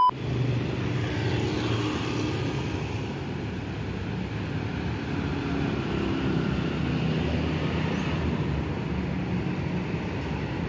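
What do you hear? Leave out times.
Road traffic on a busy highway.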